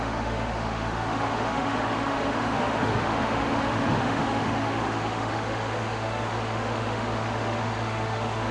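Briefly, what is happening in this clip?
Aire-Flo heat pump outdoor unit running in cooling mode: a steady low hum with the rush of its condenser fan, shifting somewhat in level and tone.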